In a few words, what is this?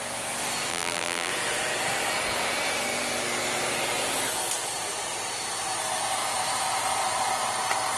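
vacuum cleaner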